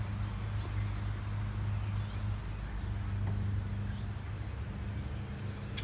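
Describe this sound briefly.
Outdoor ambience: a steady low hum throughout.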